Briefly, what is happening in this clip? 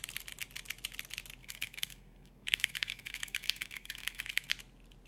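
Typing on a TKD Cycle 8 tenkeyless mechanical keyboard.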